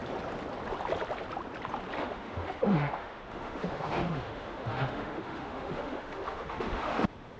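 Sea water sloshing and splashing close to the microphone, with irregular swells; it cuts off abruptly about three-quarters of the way through.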